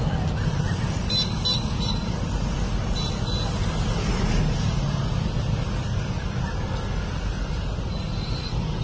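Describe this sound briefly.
Steady street traffic noise from passing vehicles, with a few short horn sounds.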